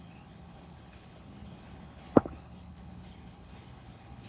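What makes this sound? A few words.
cricket bat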